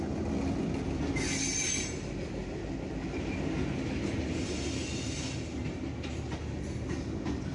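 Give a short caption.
Diesel-hauled intercity express train rolling slowly past on a curve: a steady low rumble of the locomotive and coach wheels on the rails. Short high-pitched wheel squeals come a few times.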